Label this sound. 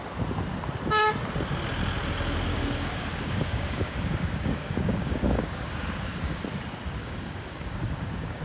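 vehicle horn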